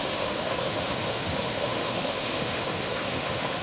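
Shallow stream water trickling and running steadily over rocks into a pool.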